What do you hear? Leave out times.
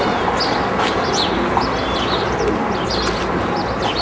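Small birds chirping, many short high calls in quick succession over a steady outdoor background hiss.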